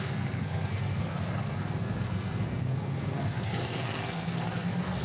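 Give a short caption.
A field of V8 stock cars racing around an oval, their engines blending into a loud, steady drone.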